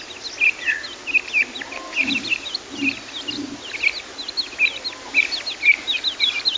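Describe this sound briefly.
A brood of teetar partridge chicks peeping.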